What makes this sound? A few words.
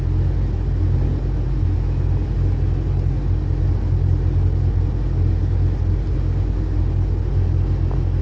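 rumble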